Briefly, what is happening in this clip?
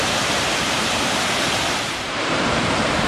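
Mountain creek (Kephart Prong) rushing and cascading over boulders, a steady whitewater roar.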